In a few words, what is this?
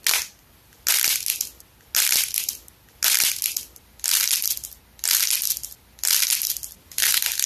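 clay cracking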